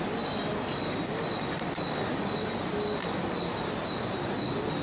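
Insects trilling steadily at a high pitch, with a sharp click about two seconds in and a fainter one about a second later.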